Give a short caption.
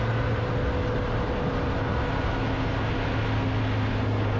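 Car engine and road noise while driving at a steady pace, a continuous hum with a held engine tone.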